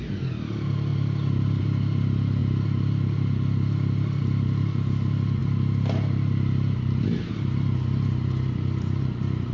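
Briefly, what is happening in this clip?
A steady, low engine drone.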